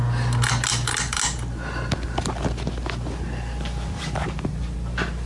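Hampton Bay Saint Clair ceiling fan's motor humming steadily. About half a second in comes a quick run of sharp clicks and rattles, after which the hum drops and a few light clicks follow.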